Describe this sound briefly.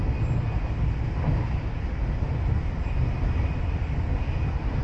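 Passenger train running along the track: a steady, loud low rumble of wheels on rails with scattered clicks and a brief faint high squeal.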